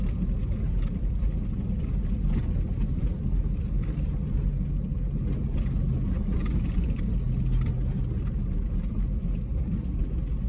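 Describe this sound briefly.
Dodge Grand Caravan driving on a gravel road, heard from inside the cabin: a steady low rumble of engine and tyres on gravel.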